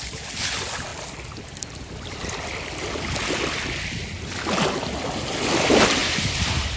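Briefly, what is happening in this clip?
Sea waves breaking and washing up a sand-and-pebble shore, swelling and ebbing several times, with wind buffeting the microphone.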